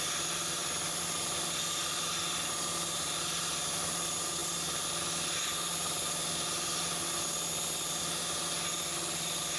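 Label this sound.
lathe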